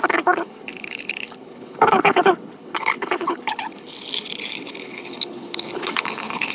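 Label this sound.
pouring water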